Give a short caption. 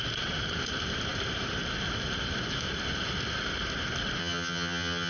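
Underwater ambience recorded by a submerged camera: a low rumble of moving water with scattered sharp crackling clicks and a steady faint high hum.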